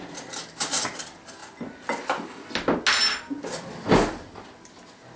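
Kitchen clatter of dishes and cutlery: a metal spoon and bowls clinking and knocking on the counter in a string of separate clinks, the loudest knock about three and a half seconds in.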